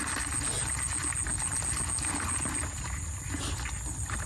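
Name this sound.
fish trap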